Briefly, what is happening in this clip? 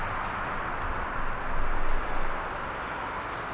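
Compressed-air blow gun blowing water off a wet car's bodywork.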